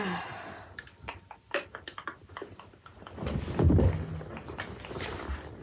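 Handling and movement noise close to a recording phone: scattered small clicks and knocks, then a louder rustle and thump about four seconds in as a child moves right up to the phone.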